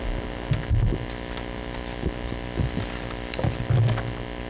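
Steady electrical mains hum in the sound system, with a few faint low thumps scattered through it.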